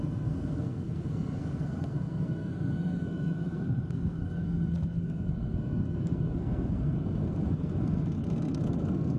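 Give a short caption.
Boeing 737-800 landing as heard from a cabin seat over the wing: a steady roar of the CFM56 jet engines and the airflow. The roar deepens and swells as reverse thrust is applied after touchdown.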